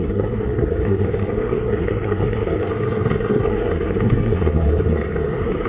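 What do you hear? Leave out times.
Steady low rumble of a boat engine, with faint steady tones above it.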